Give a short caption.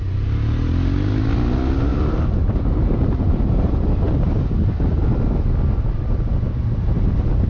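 BMW F800GT parallel-twin motorcycle engine pulling the bike through hairpin bends.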